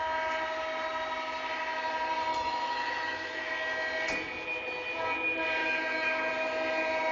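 Lionel Legacy O-gauge diesel locomotive's onboard sound system blowing its multi-note horn in two long blasts, with a short break about four seconds in.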